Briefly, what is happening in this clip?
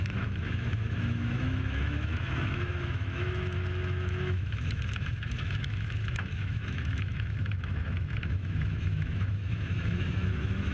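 Race truck engine at racing speed, heard from on board: its pitch climbs several times on the straights and falls off into the turns. A steady rushing noise of wind and tyres runs under it.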